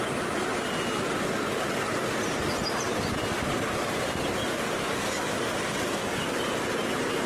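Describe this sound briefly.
Steady rushing outdoor noise, even throughout, with a few faint high bird chirps now and then.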